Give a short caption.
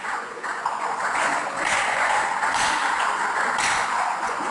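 Table tennis rally.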